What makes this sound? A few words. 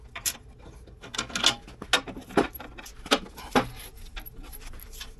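ratchet wrench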